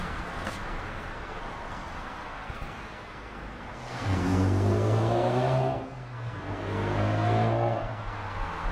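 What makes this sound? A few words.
car engine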